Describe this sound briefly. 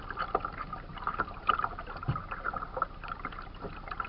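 Small waves lapping and slapping against a plastic kayak hull, a string of irregular small splashes and knocks, over a faint steady whine.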